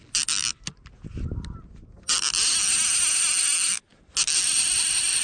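Line-counter trolling reel's drag buzzing loudly in two long runs, with a short break about four seconds in, as a hooked lake trout pulls line off. Handling clicks and knocks come before it.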